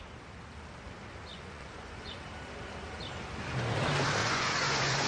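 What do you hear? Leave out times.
An SUV drives up.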